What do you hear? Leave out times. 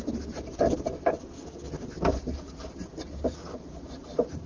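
Paintbrush bristles scrubbing over wooden boards in irregular bursts of strokes, with scattered light clicks and taps between them.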